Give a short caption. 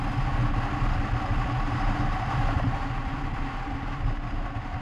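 Motorcycle engine running steadily at highway speed with a broad rush of wind and road noise, heard from a camera mounted on the bike.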